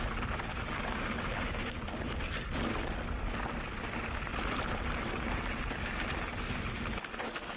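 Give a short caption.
Mountain bike rolling fast downhill: wind rumbling on the microphone and the tyres and bike rattling over a rough track.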